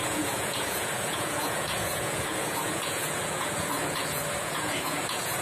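Pulsator of a single-bucket milking machine clicking about once a second as it alternates vacuum to the teat cups, over the steady hum of the machine running.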